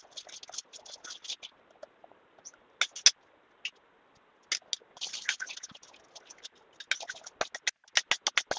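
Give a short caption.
Steel pot of candle wax heating on a gas stove: irregular crackles and scratchy clicks as the wax melts.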